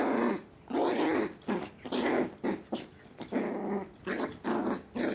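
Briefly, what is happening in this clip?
Malshi puppy play-growling while attacking feet.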